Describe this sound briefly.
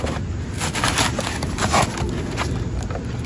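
Scattered light clicks and knocks of e-bike parts and packaging being handled, irregularly spaced, over a steady low background rumble.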